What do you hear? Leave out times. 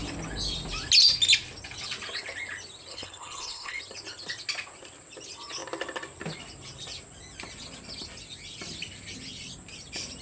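Yellow lovebirds calling: a few short, loud, high-pitched call bursts.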